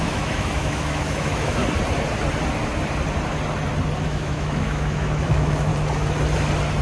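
Gusty wind buffeting the microphone together with choppy swimming-pool water sloshing and splashing over the deck edge, a steady rushing noise with a low hum underneath.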